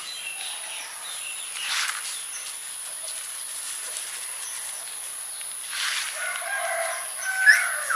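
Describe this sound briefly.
A rooster crowing.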